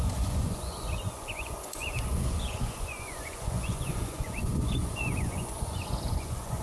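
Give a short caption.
Wind gusting over the microphone, rising and falling in strength, with faint high chirps scattered through it.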